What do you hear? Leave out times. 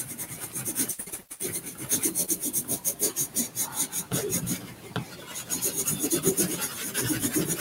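Pencil shading on sketchbook paper.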